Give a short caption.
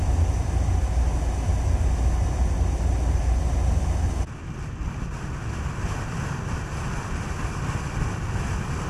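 Steady road and wind noise from a Skoda Kodiaq driving.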